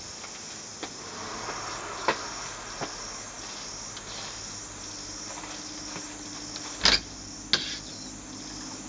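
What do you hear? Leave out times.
Insects chirping in a steady, high, pulsing chorus, with a few light taps.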